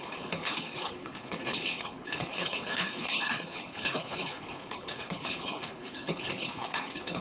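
A long spoon stirring ice cubes in a glass pitcher of lemonade: quick, irregular clinks and clicks of ice against glass, running on without pause.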